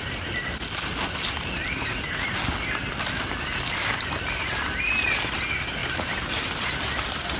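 Steady, faint high-pitched drone of an insect chorus, with a few sharp footstep clicks on the path and faint chirping calls in the middle.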